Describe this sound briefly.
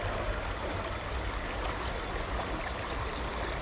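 A shallow rocky river running fast over stones: a steady, unbroken rush of flowing water.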